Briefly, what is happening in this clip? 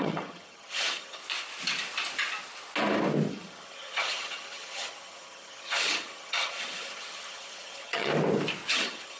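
A manure fork scooping and tossing wood-shaving bedding while a horse stall is mucked out.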